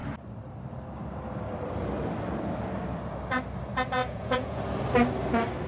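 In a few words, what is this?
truck air horn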